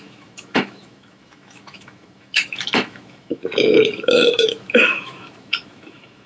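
A long burp about three and a half seconds in, lasting over a second, between a few sharp clicks of crawfish shells being handled in the bowl.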